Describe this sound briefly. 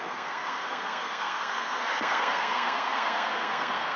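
Street traffic noise.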